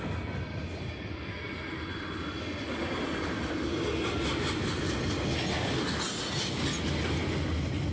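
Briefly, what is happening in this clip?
Freight train cars (tank cars and boxcars) rolling past, their steel wheels clattering steadily over the rail joints.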